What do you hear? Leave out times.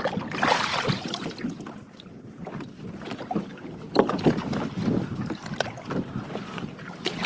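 Water splashing and sloshing around plastic fishing kayaks, with scattered knocks and clatters of gear being handled aboard.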